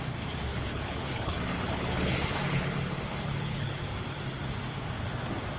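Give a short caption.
Street traffic noise.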